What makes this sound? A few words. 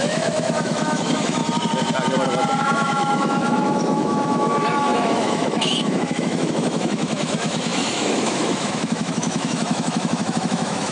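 motorcycle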